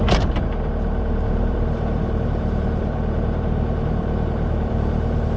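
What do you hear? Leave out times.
New Holland compact track loader (skid steer) running as it moves a round hay bale, its reversing alarm beeping in several short runs.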